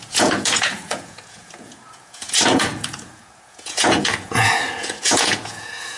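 Small knife scraping and slicing through the orange plastic coating on a copper oil line, in four short bursts of strokes, stripping the coating off the tube end.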